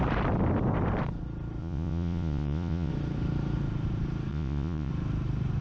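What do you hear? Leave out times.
Motorcycle engine running steadily while riding at low speed, with wind noise on the microphone.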